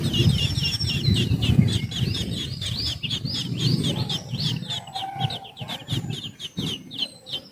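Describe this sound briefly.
Thrush nestlings begging for food.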